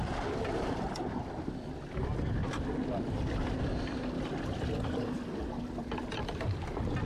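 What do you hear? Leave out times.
Wind buffeting the microphone on a fishing boat at sea.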